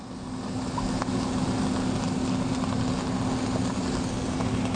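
Ground bison and freshly added diced carrots and onions sizzling in a hot skillet. The sizzle builds over the first second and then holds steady over a low hum.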